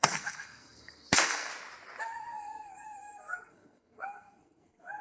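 Two loud firework bangs about a second apart, followed by a high pitched cry held for about a second and a half, then two shorter calls.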